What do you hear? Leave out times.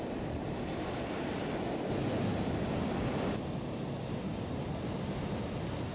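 Heavy surf breaking: a steady, loud rumbling wash of big waves and whitewater, with wind buffeting the microphone.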